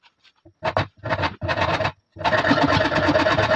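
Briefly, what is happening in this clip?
Coarse wood rasp scraping a wooden shotgun butt stock held in a vise, stroke after stroke with short breaks.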